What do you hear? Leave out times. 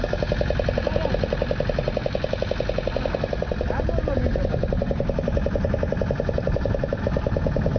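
A fishing boat's engine running steadily, its rapid firing pulses even throughout, with men's voices talking over it now and then.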